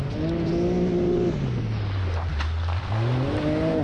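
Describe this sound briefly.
Off-road ATV or UTV engine under riding throttle.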